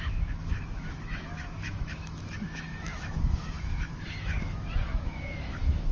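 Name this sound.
duck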